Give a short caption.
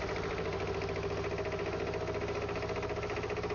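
Lanz Alldog A1806's two-cylinder diesel engine running steadily under way, a loud, fast, even chugging.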